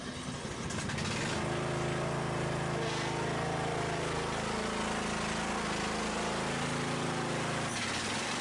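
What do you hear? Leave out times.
Craftsman DYT4000 riding lawn tractor's Briggs & Stratton Intek engine running steadily as the tractor drives past and away across the lawn.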